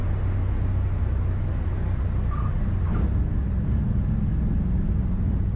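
Single-engine piston airplane's engine and propeller running steadily, a low drone heard inside the cockpit, fading out near the end.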